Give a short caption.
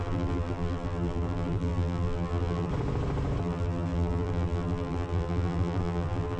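Helicopter in flight: a loud, steady, deep drone of engine and rotor, with no change in pitch or level.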